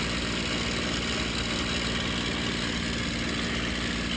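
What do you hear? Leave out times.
P-51 Mustang's V-12 engine and propeller droning steadily in flight, heard from inside the cockpit.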